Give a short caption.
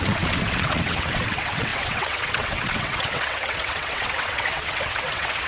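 Creek water running steadily over rocks, a continuous even rush, with a few brief low rumbles.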